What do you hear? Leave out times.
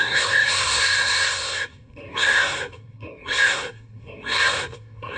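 Newborn baby crying.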